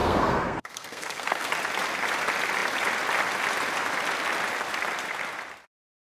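A motorcycle passing close by, cut off abruptly less than a second in, then a crowd applauding for about five seconds, ending suddenly.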